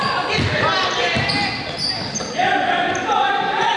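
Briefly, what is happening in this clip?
A youth girls' basketball game in a large, echoing gym: a ball bouncing on the court amid unintelligible calling and shouting from players and spectators.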